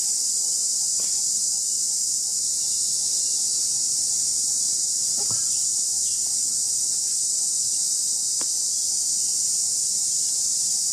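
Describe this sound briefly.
Steady high-pitched insect chorus, an even unbroken drone, with a few faint clicks.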